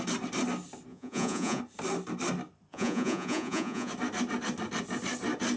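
A hand file worked in quick back-and-forth strokes along the edge of a maple bass-guitar headstock, shaping the wood, with short breaks about one and two and a half seconds in.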